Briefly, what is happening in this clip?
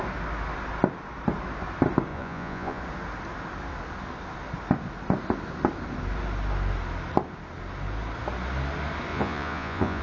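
Aerial fireworks shells bursting at a distance: a string of sharp bangs at irregular intervals, some in quick clusters, over a steady low background rumble.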